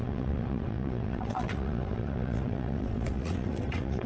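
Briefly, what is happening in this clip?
Light clicks, taps and a brief scrape of plastic robot parts and cables being handled on a workbench, over a steady low hum.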